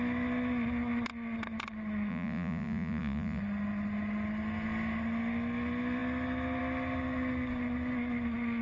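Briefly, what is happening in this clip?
Sport motorcycle engine running under way at steady revs, its pitch drifting gently up and down.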